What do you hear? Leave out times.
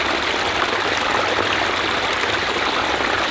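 Small rocky woodland creek trickling and babbling steadily over stones.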